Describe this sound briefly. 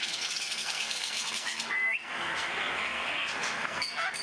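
Continuous dense chatter of many caged birds, budgerigars among them, full of short high chirps.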